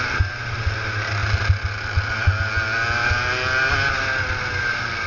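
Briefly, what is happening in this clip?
Two-stroke racing kart engine heard from an onboard camera, rising in pitch as it revs up along the straights and dropping off into the corners, over and over.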